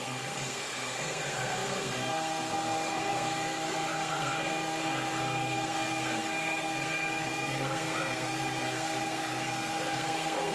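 CNC milling spindle turning a 10 mm high-speed-steel end mill that begins cutting into an aluminium block about two seconds in. A steady whine gains new lower tones and grows a little louder as the cutter takes material, over a steady hiss from the minimum-quantity-lubrication air-oil spray nozzle.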